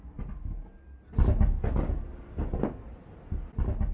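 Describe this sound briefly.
Aerial fireworks shells bursting: a series of deep booms.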